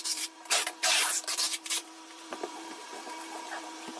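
Brown packing tape ripped off its roll onto a cardboard carton in three quick, loud pulls over the first two seconds, then quieter rustling and knocks as the taped box is handled, over a faint steady hum.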